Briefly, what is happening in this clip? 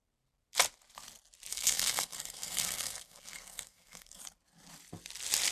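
Dry, brittle soap being broken and crushed by hand: irregular crisp crackling and crunching in bursts.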